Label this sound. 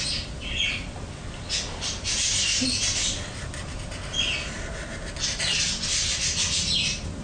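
marker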